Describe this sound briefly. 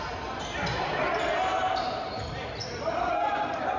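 A basketball game in an echoing gym.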